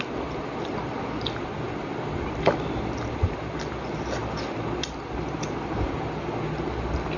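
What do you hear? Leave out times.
A person biting into and chewing steamed pork momos, with scattered wet mouth clicks and smacks over a steady background hiss.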